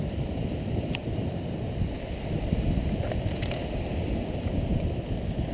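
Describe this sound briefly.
Wind buffeting the microphone, a steady low rumble, with a few faint clicks.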